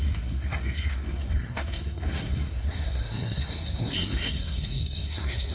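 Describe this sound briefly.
Birds chirping and calling over a steady low background hum.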